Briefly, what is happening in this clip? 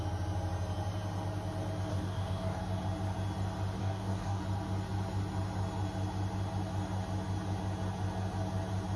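Bendix front-loading washing machine on its 1000 rpm final spin with an unbalanced load: a steady motor hum and drum whir.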